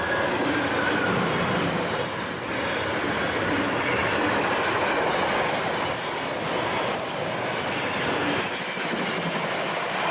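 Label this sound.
freight train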